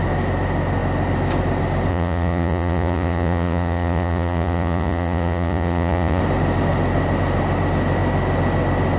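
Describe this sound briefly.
Diesel engine of a DR1A diesel multiple unit idling steadily while the train stands, a constant low drone with a steady high-pitched whine on top.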